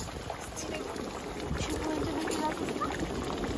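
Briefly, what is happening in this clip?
Fumarole field with steam vents and hot mud pools, hissing and bubbling steadily.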